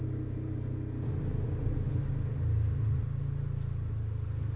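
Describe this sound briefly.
Polaris RZR side-by-side engine running at driving speed over a rough, rocky trail, its note rising and falling with the throttle.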